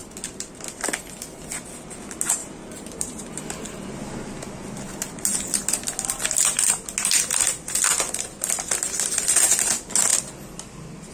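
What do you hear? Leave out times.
Packaging crinkling and rustling as it is handled at close range, in two spells of crackling.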